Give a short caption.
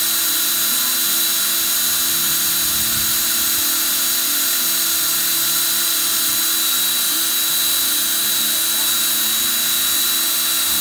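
Cordless drill running steadily, spinning steel wool wound around a bit inside a cart wheel's axle hole to scrub out paint that makes the hub too tight for the axle.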